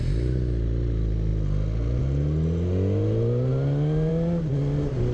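Suzuki GSX-R 1000 inline-four sportbike engine under acceleration, its pitch rising steadily for about three seconds and then dropping suddenly near the end at an upshift, after which it runs steady.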